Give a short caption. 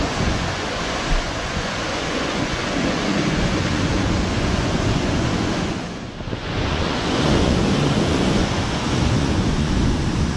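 Ocean surf breaking and washing around rocks, with wind buffeting the microphone.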